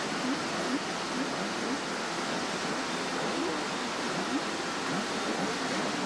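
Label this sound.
motorcycle engines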